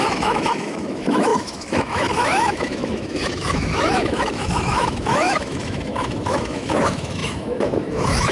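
Radio-controlled monster truck's electric motors and gears whining in quick rising surges as the throttle is punched again and again, with the tyres scrabbling on the dirt.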